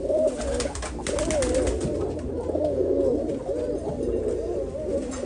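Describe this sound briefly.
Domestic high-flying pigeons cooing: a regular run of rising-and-falling coos.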